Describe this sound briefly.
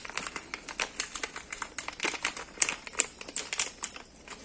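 Thin plastic bag being handled and crumpled, crinkling and rustling with many small clicks.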